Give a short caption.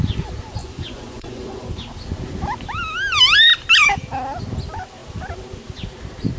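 A dog whining.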